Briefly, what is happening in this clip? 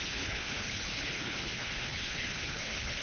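Water cascading down a stepped wall fountain, splashing over its many ledges in a steady, even hiss that is strongest in the high range.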